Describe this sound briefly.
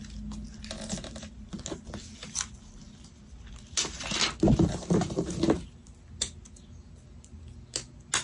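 Self-adhesive rhinestone trim being handled, peeled and pressed onto a glitter mat-board frame: scattered crinkles, taps and rustles.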